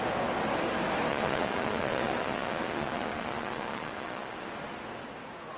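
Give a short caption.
Steady rushing noise of a 100 Series Shinkansen train at a station platform.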